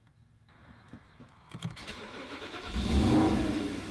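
Car engine starting about two seconds in, after a few faint clicks, swelling briefly and then settling.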